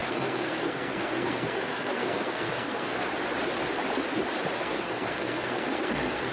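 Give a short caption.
A river running.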